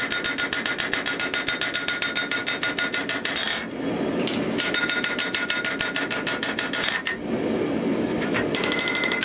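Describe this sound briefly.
Hand hammer striking a red-hot axe head on a steel anvil in fast, steady runs of blows, the anvil ringing with each strike. The hammering stops briefly a few times between runs.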